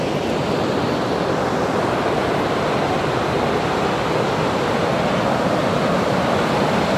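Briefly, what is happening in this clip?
Fast-flowing river rushing steadily, growing gradually louder.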